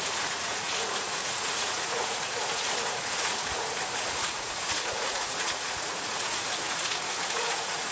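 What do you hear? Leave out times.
Pond fountain's vertical water jet falling back onto the pond surface: a steady, even splashing.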